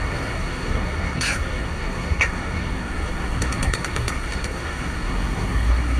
Vokzalnaya sq., Novgorod - voczalnayasq
Recorded near the entrance of Novgorod-Na-Volhove train station on Zoom H5.
Squeaky birds, road traffic, waterfall from a roof.
Novgorodskaya oblast', Russia, 24 January 2017, ~12:00